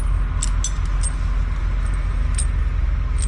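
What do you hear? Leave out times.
Steel tyre snow chains clinking and jangling as they are pulled and stretched out flat, in scattered clusters of sharp clinks, over a steady low rumble.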